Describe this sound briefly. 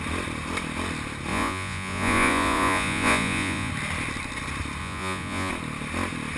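Dirt bike engine running and revving up and down over a rough trail, with scraping and clattering from the bike and brush.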